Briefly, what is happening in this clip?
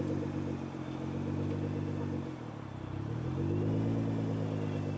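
Nissan GT-R's twin-turbo V6 running as the car pulls away at low speed, its engine note rising and falling several times as it is driven off.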